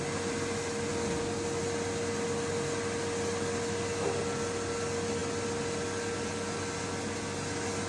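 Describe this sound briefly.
CNC router running steadily: a constant whine over a rushing machine noise.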